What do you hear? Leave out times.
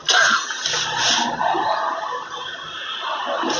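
Stifled, breathy laughter from two people in a car cabin: a string of short puffs and snorts of breath at irregular intervals.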